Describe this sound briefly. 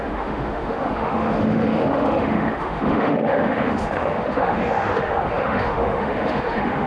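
Bell 412 helicopter in flight at a distance with a chimney section slung beneath it.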